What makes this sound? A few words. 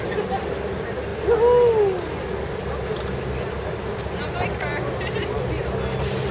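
crowd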